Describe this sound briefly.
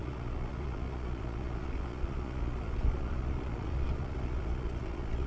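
A car being driven: a steady engine drone with road and tyre rumble.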